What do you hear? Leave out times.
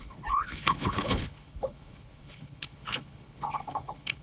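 Icelandic chickens clucking softly now and then while foraging, with a handful of short calls scattered through.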